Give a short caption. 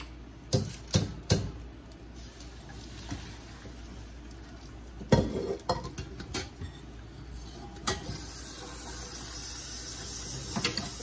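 Metal cooking pots and utensils clanking and knocking several times.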